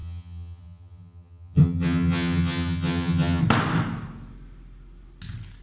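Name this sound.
power driver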